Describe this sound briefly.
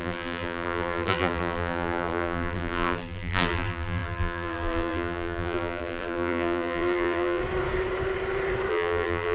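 Electric mountain bike riding along a paved road: a steady whine from the drive and knobby tyres slowly rising in pitch as the bike picks up speed, over wind and road rumble.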